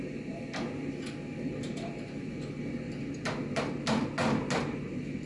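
African grey parrot's beak tapping and nibbling at the phone camera: a few faint clicks, then a quick run of about five louder taps a little past halfway.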